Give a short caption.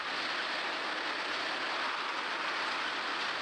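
Boston and Maine six-chime steam whistle on a Blue Mountain and Reading steam locomotive, blowing three chord blasts.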